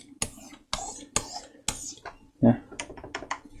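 Computer keyboard keys clicking: about a dozen quick, faint clicks at an irregular pace, with a short spoken "yeah" about two-thirds of the way in.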